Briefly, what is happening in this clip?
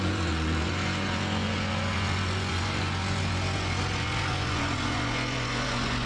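Cordless reciprocating saw running steadily, its blade cutting through a wood-panelled wall.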